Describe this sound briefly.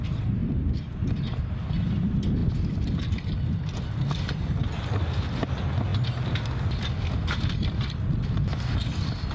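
Wind buffeting the microphone outdoors: a loud, uneven low rumble, with occasional faint clicks and scrapes over it.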